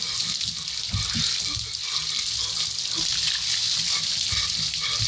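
Steady rush of water pouring down onto a person and splattering on a wooden deck.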